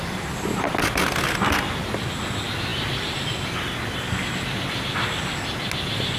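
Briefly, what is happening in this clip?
Forest ambience: insects buzzing in rapidly pulsed stretches over a steady low hiss.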